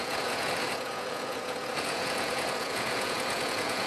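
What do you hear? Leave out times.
Vertical milling machine plunge-cutting a hole into a steel vise jaw with a half-inch carbide end mill fed down on the quill. The spindle and cut run steadily under a loud hiss of mist coolant spray, which dips briefly a few times.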